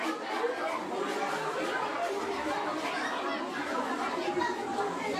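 Many children chattering at once in a large canteen hall: a steady babble of overlapping voices.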